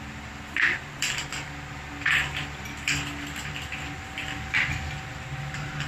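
A small cat toy clattering and skittering on a tiled floor as a cat bats it: about five sharp clicks and knocks, spread irregularly, the loudest about half a second in.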